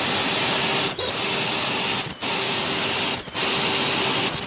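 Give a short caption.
Automated ultrasonic welding machine running steadily as it seals milk cartons.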